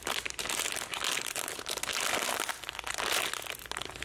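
Clear plastic packaging bag crinkling as it is handled, a rapid, uneven run of sharp crackles.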